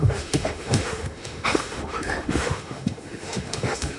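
Excited huskies panting and scuffling right up against the microphone, with breathy huffs, fur rubbing and scattered sharp clicks.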